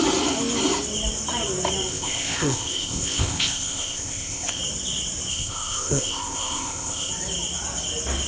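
Crickets and other night insects chirping: a steady high-pitched chorus, with one chirp pulsing evenly about twice a second, and a few faint knocks from handling.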